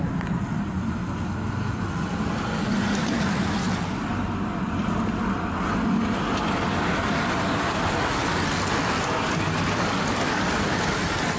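A bunch of racing bicycles passing close by: tyres hissing on asphalt and chains and freewheels whirring. It grows louder as the riders come near and stops abruptly at the end.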